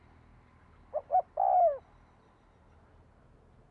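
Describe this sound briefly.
Spotted dove cooing in a steady series.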